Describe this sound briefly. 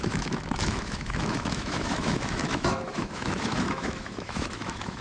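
Paper bag of instant-light charcoal crinkling and rustling as it is handled and torn open in a steel grill, with a busy run of crackles and clicks.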